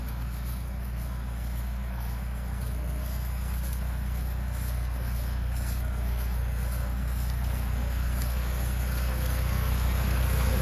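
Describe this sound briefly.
Farm tractor engine running steadily under load as it pulls a sugarcane stubble-leveling implement through the field. It grows gradually louder as the tractor comes close.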